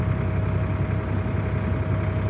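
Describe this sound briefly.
Diesel engine of a wooden abra water taxi running steadily under way: a constant low hum with a steady mid-pitched whine on top, unchanging in pitch.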